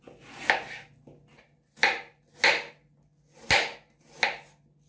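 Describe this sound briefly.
Kitchen knife slicing peeled apples into wedges on a bamboo cutting board.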